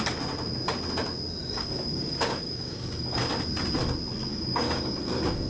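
Windmill grinding machinery running under motor drive: the millstones and wooden gearing turn with a steady low rumble and a steady high-pitched whine, broken by irregular knocks a few times a second.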